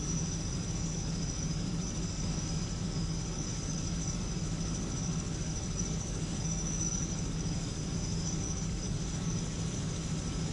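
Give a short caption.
Helicopter in steady flight heard from inside the cabin: a constant low drone from the rotor and engine, with a thin high whine that creeps slightly higher in pitch.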